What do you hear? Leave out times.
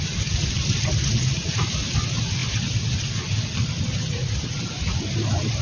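Steady rushing hiss of running water, even and unbroken.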